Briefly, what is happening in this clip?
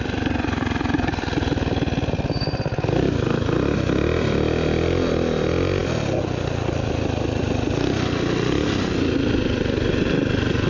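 Baja Warrior minibike's small single-cylinder engine running steadily while riding, its note rising and falling a little with the throttle.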